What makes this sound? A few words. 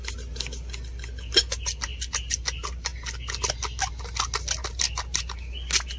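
clicking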